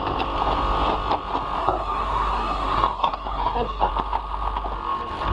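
Hydraulic rescue tool's power unit running with a steady hum, while a run of clicks and cracks sounds as the spreader works on the overturned car's body.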